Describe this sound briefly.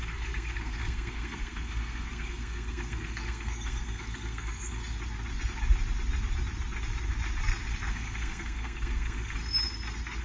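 Wind buffeting the microphone with a low, uneven rumble.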